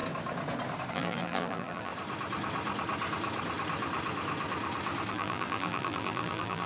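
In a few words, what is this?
tractor engine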